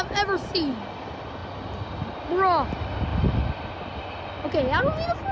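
A person's voice rising and falling in pitch, in short bursts without clear words, over a low rumble.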